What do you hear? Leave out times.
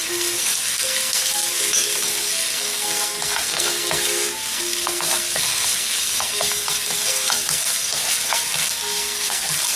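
Pork strips and green peppers sizzling in a hot frying pan while being stir-fried with two spatulas, the spatulas clicking and scraping against the pan now and then.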